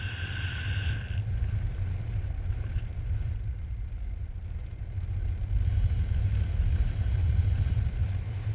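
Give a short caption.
Airflow buffeting the microphone in paraglider flight, a steady low rumble.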